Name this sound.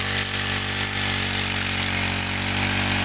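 paddy weeder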